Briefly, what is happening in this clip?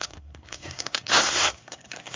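Crinkly plastic wrapper of a miniature toy blind packet being torn open and crumpled by hand, in two spells of rustling and tearing with a short pause between, after a few faint clicks of small plastic pieces being handled.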